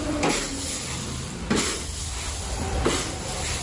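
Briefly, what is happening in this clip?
Dried green cardamom pods being shoved and scraped across a concrete floor with a flat wooden board: a steady rattling rustle of the pods.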